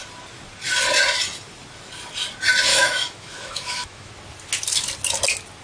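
A wooden spoon stirring sesame soy-milk broth in a pot, scraping along the pot's bottom in two strokes about two seconds apart, the pot ringing faintly with each. A few short light clicks near the end.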